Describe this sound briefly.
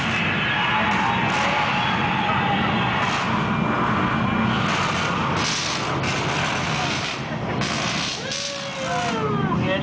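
Simulated earthquake effects in a theme-park ride set.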